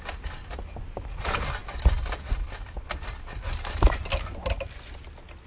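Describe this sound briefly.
Irregular knocks, clicks and clinks of a tree climber's ropes, carabiners and pole tool being handled, over a steady low rumble of wind on the microphone.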